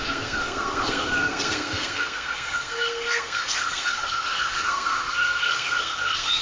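Rainforest ambience: bird chirps and calls over a steady, high, wavering drone.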